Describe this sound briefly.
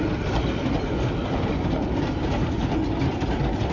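Loaded sugarcane wagons of a narrow-gauge (762 mm) sugar railway train rolling past close by: a steady rumble with a constant fine clatter of wheels on the rails.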